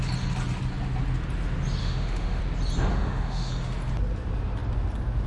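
Metal shopping cart rolling over concrete: a steady low rumble from the wheels, with a few sharp rattling clinks about one and a half to three and a half seconds in.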